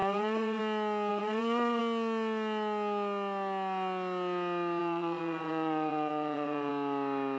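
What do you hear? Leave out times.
Federal Signal electromechanical siren bumped up with about seven short bursts of power, its pitch climbing in steps.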